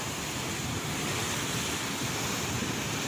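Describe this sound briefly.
Sea waves washing, with wind buffeting the microphone.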